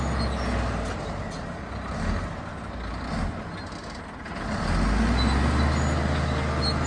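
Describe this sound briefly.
LiuGong B160C crawler bulldozer's diesel engine running steadily under load as it pushes rock, with scattered clinks and rattles.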